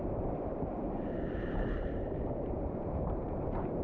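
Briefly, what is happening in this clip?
Whitewater rapids on a creek at high water, rushing loud and steady close around a kayak. Waves break and splash over the kayak's bow as it runs the rapid.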